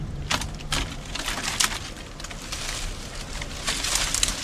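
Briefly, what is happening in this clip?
Dry branches and leafy twigs rustling and crackling as they are pulled and gathered by gloved hands.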